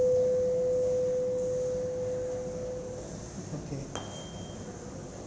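A 512 Hz tuning fork ringing over the mouth of a glass flask used as a Helmholtz resonator: one pure steady tone that starts suddenly loud and fades away over about four seconds. Near the end the fork is struck again, a sharp tap with a brief high ring.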